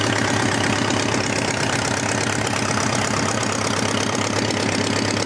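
Homemade four-cylinder engine built from Briggs & Stratton parts, idling steadily with an even, rapid pulse.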